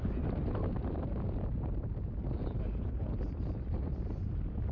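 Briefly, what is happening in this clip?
Car engine and road noise heard from inside the cabin while driving.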